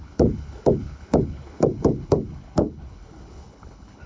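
Large painted frame drum struck in a steady, even beat of about two strikes a second, each stroke ringing deeply and fading before the next, with one lighter extra stroke about two seconds in; the beat stops about three seconds in.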